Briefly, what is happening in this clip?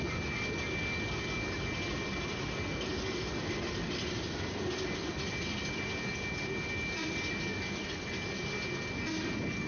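Freight train of boxcars and refrigerator cars rolling past at steady speed: a continuous rumble of cars and wheels on the rails, with a thin, steady high whine running through most of it.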